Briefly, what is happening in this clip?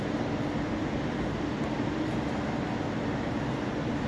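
Trains rumbling and humming in a large, echoing glass-roofed station shed, a steady noise throughout.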